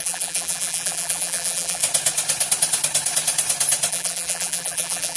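Usha sewing machine stitching through cloth, running with a rapid, even mechanical clatter. It runs noisier than it should, from thread jammed around the shuttle under the needle plate.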